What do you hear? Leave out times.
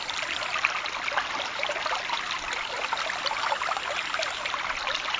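Shallow rocky stream flowing over stones, a faint, steady rushing.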